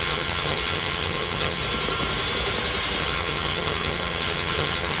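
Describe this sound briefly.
Stand mixer running at a steady speed, whipping Swiss meringue toward the glossy stage.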